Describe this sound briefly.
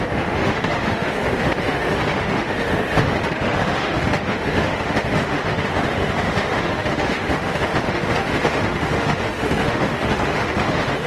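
Amtrak Pacific Surfliner passenger train running at speed: steady wheel-on-rail rumble with wind buffeting the microphone held out of the window.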